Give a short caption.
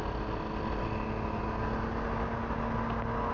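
Stock-exhaust 2021 Can-Am Ryker Rally, its Rotax 900 ACE three-cylinder engine running steadily as the trike approaches on a flyby, growing louder throughout.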